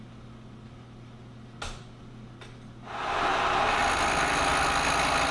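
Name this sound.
milling machine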